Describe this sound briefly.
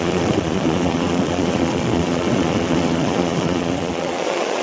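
Skovorodka hot spring's vent bubbling hard through gravel and spilling into a shallow runoff stream: a steady rushing, gurgling water sound.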